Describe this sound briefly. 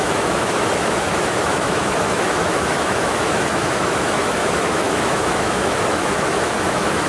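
Mountain stream water pouring over two small cascades between boulders into a pool: a steady, even rushing.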